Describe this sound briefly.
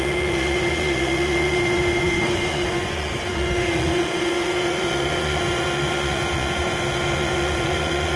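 Kubota KX080-4 midi excavator's diesel engine running with a steady hydraulic whine.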